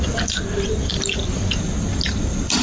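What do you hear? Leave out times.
Close-miked chewing of spicy egg curry and rice eaten by hand: steady wet mouth clicks and lip smacks.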